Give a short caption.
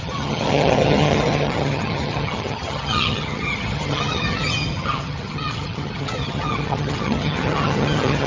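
Sea waves breaking and washing over a pebble beach.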